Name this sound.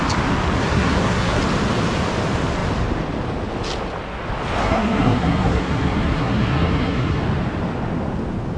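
sea waves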